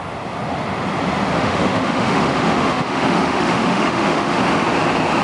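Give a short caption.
Keio Line electric train passing at speed.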